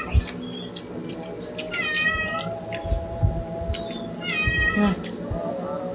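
A cat meowing twice, about two and a half seconds apart.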